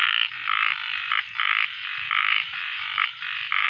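A frog calling loudly and steadily, short rasping croaks repeated about every two-thirds of a second.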